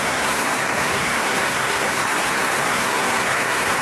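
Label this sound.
firecrackers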